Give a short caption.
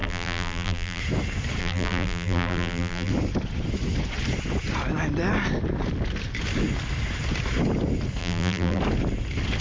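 Wind rushing over the camera's microphone during a fast mountain bike descent on a dirt trail, with the tyres rolling over dirt and roots and the bike's chain and frame rattling at each bump.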